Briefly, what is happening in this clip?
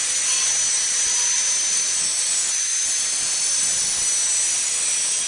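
Angle grinder running with its disc grinding the edge of a steel knife blank cut from a chainsaw guide bar: a steady high whine over a harsh grinding hiss, with a few brief dips as the disc eases off the steel.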